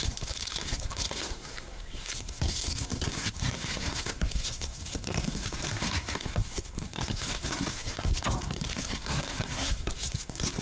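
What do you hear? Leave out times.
Blocks of dyed gym chalk being crushed and crumbled by hand: continuous crunchy crackling, with frequent sharp snaps as chunks break apart in the fingers.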